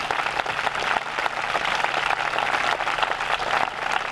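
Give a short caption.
Large outdoor audience applauding.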